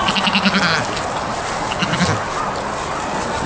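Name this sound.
goat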